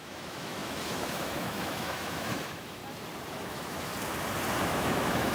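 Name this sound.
ocean waves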